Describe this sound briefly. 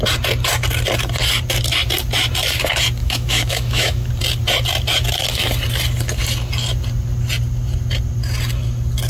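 Scissors snipping around a printed paper label: runs of small, quick cuts, again and again, over a low steady hum.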